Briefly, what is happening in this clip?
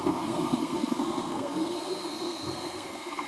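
Underwater scuba breathing.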